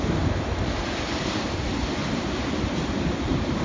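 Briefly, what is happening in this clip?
Ocean surf breaking and washing up the beach, with wind rumbling on the microphone.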